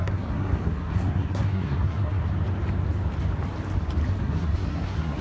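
Steady low rumble of harbourside background noise, with wind on the microphone.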